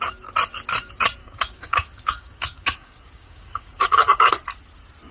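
Sony WM-EX900 cassette Walkman's small plastic and metal parts clicking and scraping as it is handled and worked on, with scattered sharp clicks and a quick run of clicks past the middle.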